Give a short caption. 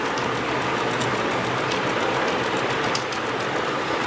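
Stepper motors of a DIY tabletop CNC plotter running under computer control, a continuous buzzing with a fast fine ticking as they drive the pencil carriage along the drawing path. The pitch of the buzz shifts now and then as the moves change.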